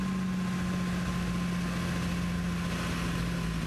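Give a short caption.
Piper Turbo Arrow's turbocharged six-cylinder engine and propeller at low power, heard inside the cabin during landing and rollout.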